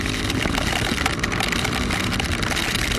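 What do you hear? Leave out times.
Wind noise on the camera microphone of a small motorcycle riding through the rain on a wet road, with the motorcycle's engine underneath, its pitch rising several times as it accelerates.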